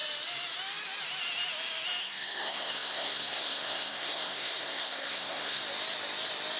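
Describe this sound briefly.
A die grinder with a 3M bristle disc spinning against an outboard's steel driveshaft, scrubbing off exhaust carbon. It makes a steady high whine whose pitch wavers as the disc bears on the shaft, over a hiss.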